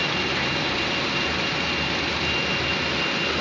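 Machinery of a puffed corn snack production line running: a loud, steady machine noise with a constant high whine.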